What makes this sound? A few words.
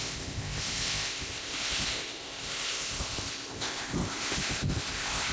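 sled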